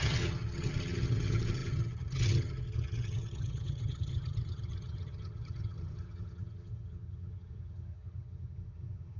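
A vehicle engine: a burst of noise about half a second in as it catches, then a deep, steady low-pitched rumble as it runs, with another brief burst about two and a half seconds in, fading slowly toward the end.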